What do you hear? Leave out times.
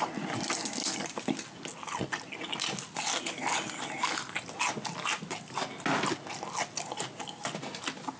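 Fried chicken legs being bitten and chewed: a steady run of crackling crunches from the breaded skin.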